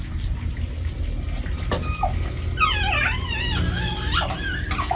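Toddler whimpering: a wavering whine of about two seconds that rises and falls, starting about three seconds in, with short squeaky cries just before and after it.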